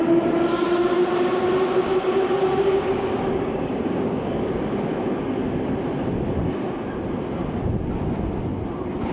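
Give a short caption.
81-717A metro train pulling out of a station.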